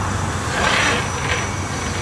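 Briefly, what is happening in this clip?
Electric motor of an RC4WD Defender 90 scale RC crawler whining in several short bursts as it crawls over rocks.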